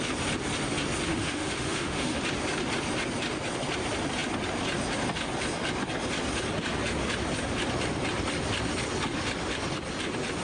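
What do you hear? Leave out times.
Two narrow-gauge class 298 steam tank locomotives working a train at close range: a steady hiss of steam and exhaust over the clatter of wheels on the rails.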